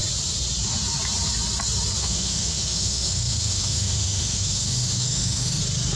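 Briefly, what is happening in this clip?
Steady high-pitched drone of forest insects, with a low rumble underneath and a few faint clicks.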